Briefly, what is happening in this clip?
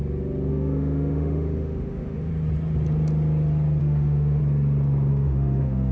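Supercharged 4.6-litre DOHC V8 of a 2003–04 SVT Mustang Cobra, heard from inside the cabin as the car drives on the road.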